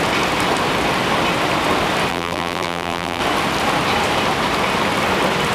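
Steady rain falling on a gravel driveway, an even hiss of drops.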